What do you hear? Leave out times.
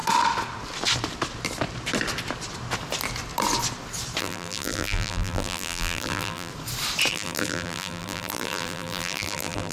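Pickleball rally: paddles striking the plastic ball in an irregular back-and-forth of sharp pops, some with a short hollow ring.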